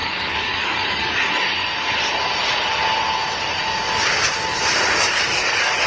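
Panavia Tornado's twin RB199 turbofan engines whining and rushing as the jet comes in to land, gear down. The sound grows louder from about four seconds in as the jet passes low over the runway.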